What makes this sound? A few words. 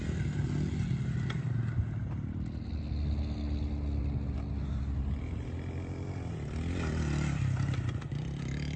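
dirt bike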